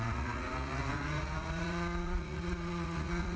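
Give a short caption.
Rotax Max 125cc two-stroke kart engine at race speed, heard on board, its pitch repeatedly climbing under throttle and dropping back as the kart laps.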